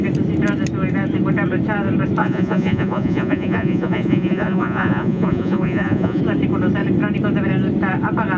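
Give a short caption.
Steady roar of a Boeing 737 airliner's engines and airflow heard inside the passenger cabin.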